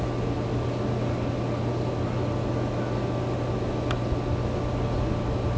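A steady mechanical hum over a constant hiss, with a single faint click about three and a half seconds in.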